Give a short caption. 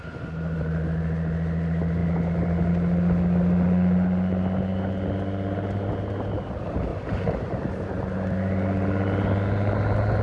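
Audi A4's turbocharged engine running through a straight-pipe exhaust, loud and steady, with the pitch rising and falling several times as it is revved and driven.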